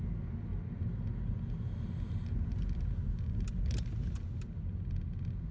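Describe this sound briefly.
Cabin noise of a moving car: a steady low rumble from the engine and the tyres on the road.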